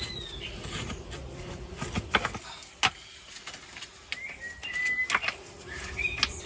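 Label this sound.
birds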